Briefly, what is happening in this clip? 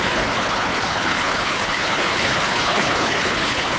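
Sea waves washing onto a rocky shoreline.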